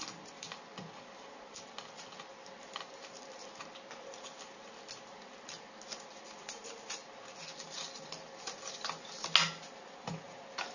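Small clicks and crackles of a taped plastic mould strip being handled and peeled from a cast concrete disc. Near the end a louder, rapid scraping starts as a blade is worked against the concrete disc's edge.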